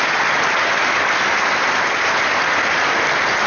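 Audience applauding steadily, dense sustained hand-clapping after a closing speech.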